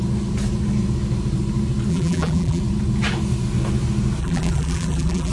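Steady low hum, with a few brief soft rustles. About three and a half seconds in, a card slides out of a wooden kamishibai theatre to show the next picture.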